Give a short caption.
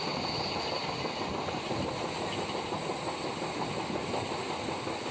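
A MEMU electric passenger train running at speed, heard from an open window: a steady rush of wheels on rail and wind with a few clicks from rail joints.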